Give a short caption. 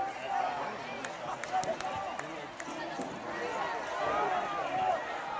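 Football crowd: many voices talking and shouting at once.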